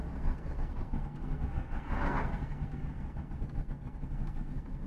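Steady low rumble of a car's engine and road noise heard inside the cabin, with a brief faint sound about two seconds in.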